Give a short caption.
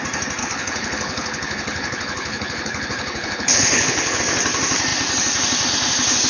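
A motor running with a fast, even pulsing.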